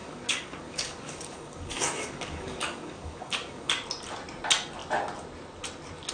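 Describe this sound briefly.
Close-up eating sounds: wet chewing and lip smacks on roast chicken drumstick.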